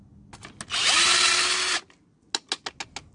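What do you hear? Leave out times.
Cordless drill spinning a socket on an extension, backing out the bolts of an automatic transmission's oil pan.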